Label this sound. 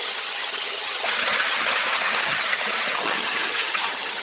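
stream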